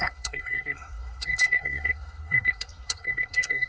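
Rapid high-pitched warning beeps from a 2014 Nissan Leaf, coming in short irregular bursts that cut in and out, mixed with sharp clicks, as the body control module's connector is flexed on its board. The beeping switching on and off with the touch points to a poor connection where that connector meets the circuit board.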